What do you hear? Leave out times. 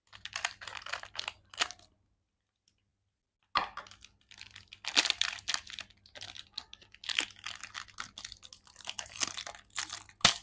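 A lollipop's plastic and foil wrapper crinkling and crackling as it is handled and torn open. The crackling comes in long stretches of rapid clicks.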